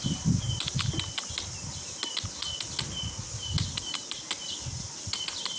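Runs of four or five sharp clicks in quick succession, coming several times, over a steady high insect drone and short high chirps repeating about twice a second.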